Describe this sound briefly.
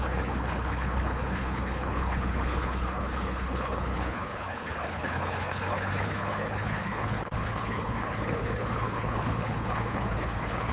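Caterpillar 966C wheel loader's diesel engine running while the machine drives, heard from inside the cab.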